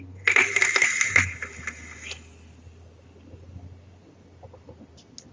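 Vape coil firing on a freshly dripped atomizer, running at about 150 watts: e-liquid crackling and popping on the hot coil through a draw of about two seconds, starting just under half a second in.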